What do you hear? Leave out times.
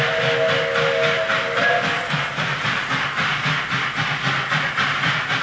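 South African NGG16 Beyer-Garratt articulated steam locomotive struggling up a steep 1 in 30 grade on wet rails, its exhaust beating rapidly and steadily.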